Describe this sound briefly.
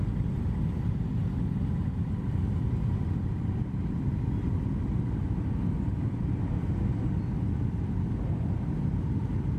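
A large pack of motorcycles idling and crawling along at walking pace, their engines blending into one steady low rumble with no single rev standing out.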